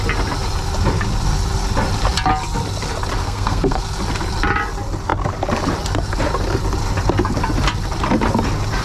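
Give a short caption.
Empty plastic bottles crinkling and clattering as they are handled and pushed one by one into a TOMRA reverse vending machine, with many small clicks and knocks over a steady background hum.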